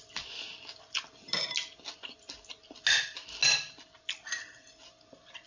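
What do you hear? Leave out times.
Metal fork and spoon clinking and scraping against a plate in sharp, irregular clicks, with close-up chewing and mouth sounds between them. A faint steady hum runs underneath.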